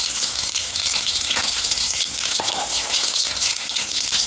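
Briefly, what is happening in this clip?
Battered small shrimp fritters deep-frying in a pan of hot oil, a steady crackling sizzle.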